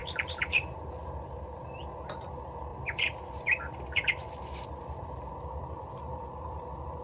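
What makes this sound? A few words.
bird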